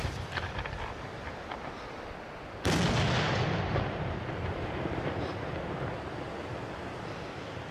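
Italian white rain aerial firework shell: the thump of its lift charge firing from the mortar tube, then about three seconds later a loud bang as the shell bursts overhead, followed by a long rolling rumble that slowly dies away.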